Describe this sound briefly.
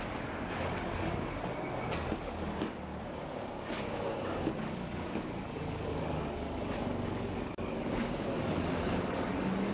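SGP/BBC-built electric railcar of the Budapest rack railway running along the track, its rolling and running-gear noise growing louder as it approaches and passes.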